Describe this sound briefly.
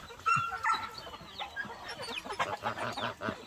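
A flock of chickens clucking and calling while they feed on live black soldier fly larvae.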